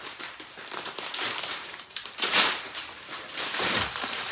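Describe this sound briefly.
Clear plastic wrapping crinkling and tape tearing as a rolled carpet is unwrapped by hand, in irregular rustling bursts with a few sharp snaps.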